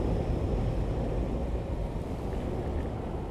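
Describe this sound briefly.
Low rushing noise of wind on the microphone and rolling tyres from a bicycle riding along a paved city street.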